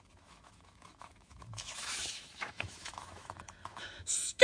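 A paper picture-book page being turned and the book handled: a soft paper rustle about one and a half seconds in, then small taps and scrapes. Near the end, the loudest sound: a woman's voice crying a drawn-out "Stop!"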